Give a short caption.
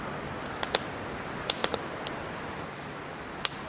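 Wood fire crackling in a small box wood stove.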